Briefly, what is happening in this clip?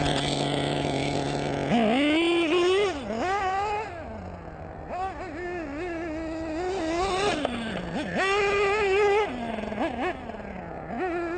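LRP ZR.30 nitro engine of a Team Associated RC8 1/8 buggy, geared with an 18-tooth clutch bell.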